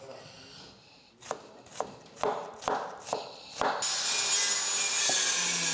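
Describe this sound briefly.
A large knife cutting an onion on a wooden chopping board.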